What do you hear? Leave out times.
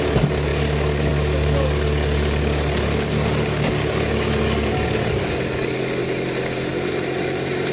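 Engine of a small salt-spreading utility truck running at low speed, its hum growing louder in stretches as the truck works up the street and draws near.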